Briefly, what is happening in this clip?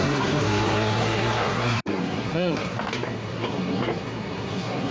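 Busy street ambience: traffic noise and background chatter of people.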